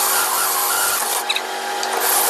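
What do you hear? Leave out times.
Cordless drill driving a hole saw through a metal plate held in a vise: a steady cutting noise that stops briefly several times.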